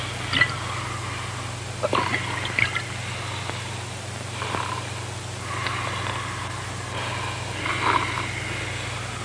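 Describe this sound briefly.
A steady low hum with many short, high chirps scattered irregularly through it.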